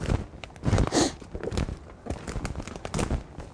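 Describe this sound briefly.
Footsteps crunching through leaf litter and sticks on a forest floor: an irregular run of crunches and snaps.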